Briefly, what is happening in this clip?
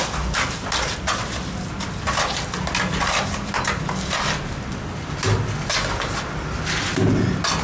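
Hand-tool work on a building site.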